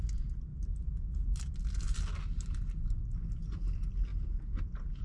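Close-up chewing of crunchy deep-fried battered whitebait: a quick run of small crunches and crackles, thickest about one and a half seconds in.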